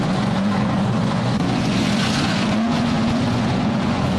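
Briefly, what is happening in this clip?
Engines of a pack of banger racing cars running hard around an oval, several engines overlapping, their pitch rising and falling as the cars accelerate and lift off.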